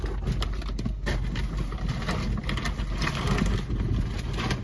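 Rustling and irregular light clicks of things being handled while rummaging in the back seat of a parked car, over a steady low hum.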